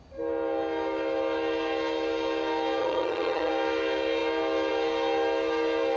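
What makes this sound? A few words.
train horn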